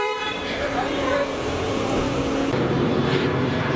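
A brief car horn toot, the loudest sound, over street noise and people's voices.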